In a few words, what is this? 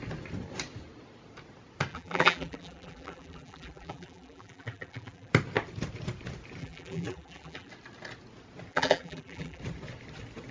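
screwdriver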